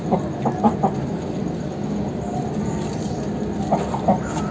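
Aseel rooster clucking in short calls: a handful in the first second and two or three more near the end.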